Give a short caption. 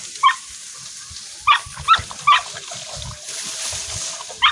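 Dogs yelping: one short high yip.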